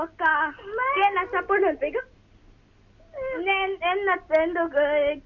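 A caller's high-pitched voice heard over a telephone line, thin and cut off above the telephone band, with a pause of about a second near the middle.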